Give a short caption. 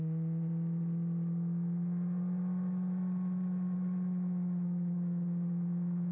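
Motorcycle engine running under way, heard from the rider's seat.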